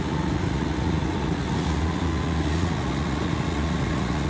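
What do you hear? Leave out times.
Heavy diesel engines of the mobile cranes and truck running steadily while the cranes hoist a precast concrete beam.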